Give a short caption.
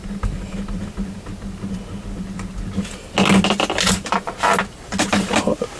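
A faint steady hum with scattered light clicks.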